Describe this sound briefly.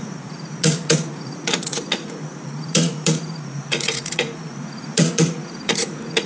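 Click-type torque wrench tightening the trailer wheel's lug nuts to 100 foot-pounds.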